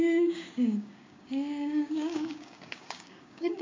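A woman humming a few held notes, the first wavering and ending about half a second in, then a steady one, and another starting near the end, with short quiet gaps between.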